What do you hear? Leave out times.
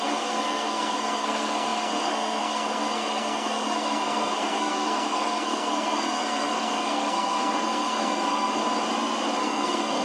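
Ninja Creami ice cream maker running its ice cream program: the motor starts with a rising whine.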